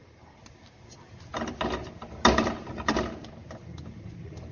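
Spatula working two flatbreads about on a flat tawa: a rattling, grinding clatter that starts about one and a half seconds in and lasts about two seconds, loudest near the middle.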